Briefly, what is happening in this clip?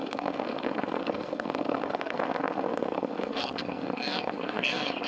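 Distant rumble of the Falcon 9's nine Merlin first-stage engines, heard from miles away as a steady roar broken by sharp crackles.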